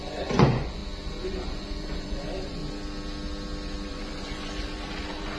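Steady electrical hum with one sharp knock just under half a second in, while a large yellowfin tuna is being handled and cut open on the table.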